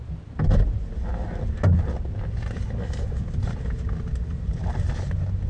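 Car passenger door unlatching and opening: two sharp clunks about a second apart. After them the door stays open, letting in a steady outside hum, with faint rustling as a box is handled.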